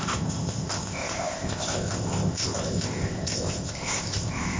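Eating sounds from a hand mixing rice and fish curry by hand on a stainless steel plate: faint soft squishing with four sharp clicks spread through.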